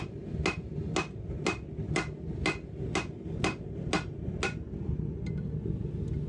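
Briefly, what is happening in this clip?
Hand hammer striking red-hot steel on an anvil while forging a pipe tomahawk.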